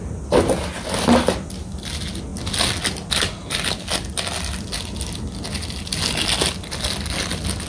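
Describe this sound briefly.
Plastic packaging crinkling and tearing as small accessories are unwrapped by hand, in scattered rustles with sharp clicks of hard plastic parts.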